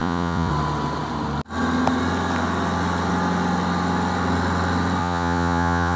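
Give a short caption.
Kubota tractor's diesel engine running under load as it ploughs a flooded paddy field.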